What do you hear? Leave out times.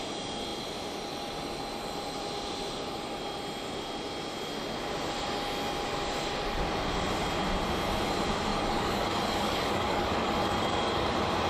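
Boeing 737-800's CFM56-7B turbofan engines running at taxi power as the airliner taxis past: a steady jet whine over a broad rush of engine noise.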